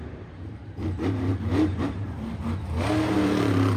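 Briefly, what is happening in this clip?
Monster truck's supercharged big-block V8 revving hard in repeated bursts, the pitch climbing and dropping with each throttle stab and easing between them.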